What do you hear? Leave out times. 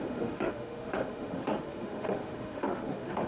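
Hand adze hewing driftwood.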